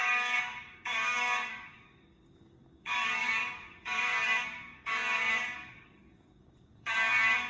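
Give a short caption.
FCI mechanical fire alarm horns sounding the temporal-three evacuation signal.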